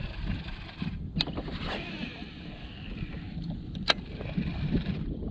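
Baitcasting reel being cranked to retrieve a crankbait, over a steady low rumble. Two sharp clicks come about one and a half seconds in and again about four seconds in.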